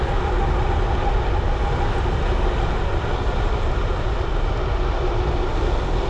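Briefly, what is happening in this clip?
Steady wind buffeting on the microphone over the rumble of bicycle tyres rolling along the road while riding.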